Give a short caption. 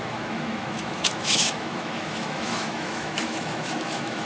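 Large kitchen knife slicing through peeled onion halves on a plastic cutting board.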